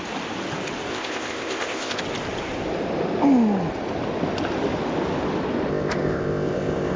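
River water rushing steadily over rocks in a riffle. About three and a half seconds in, a short sound slides down in pitch over it.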